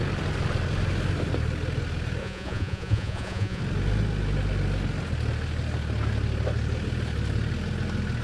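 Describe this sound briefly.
Nissan Patrol ute's engine working through deep mud ruts.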